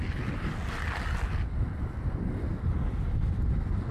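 Wind buffeting the microphone at downhill speed over a steady low road rumble from longboard wheels on asphalt. For the first second and a half a hiss of the board's big grippy wheels sliding on the asphalt as the rider crouches hand-down, which then stops.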